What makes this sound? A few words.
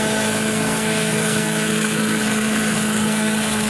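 leaf vacuum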